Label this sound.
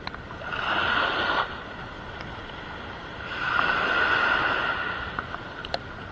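water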